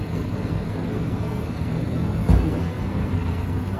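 A steady low mechanical hum, like an engine running nearby, with a single knock about two and a half seconds in.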